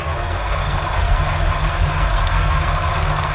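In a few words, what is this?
sewing machine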